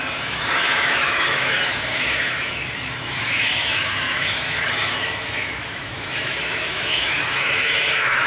two workers power-washing and sanding a tv tower 300 meters away from the balcony. pressured hiss blows out around the district.
Poznan, Poland, 29 May 2014